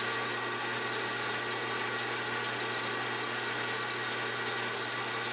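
Atlas/Craftsman 12-inch metal lathe running loud and steady in reverse, its motor, belts and gearing driving the carriage back along the leadscrew with the half nut engaged. This is the return stroke that brings the threading tool back to the start of the thread.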